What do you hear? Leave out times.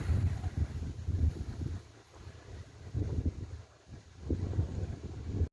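Wind gusting over the microphone on the seashore: a loud, uneven low rumble that swells and eases.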